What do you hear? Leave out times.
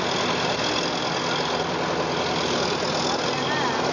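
A heavy engine running steadily.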